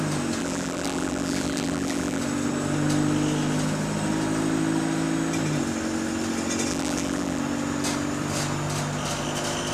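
Engine and transmission of a Go-Ahead London SE92 bus, an Alexander Dennis Enviro200, heard from inside the saloon as it pulls away. The drone rises at first, drops in pitch at a gear change about five seconds in, then runs steadily, with light rattles from shaking fittings. The bus is running in limp mode without kickdown.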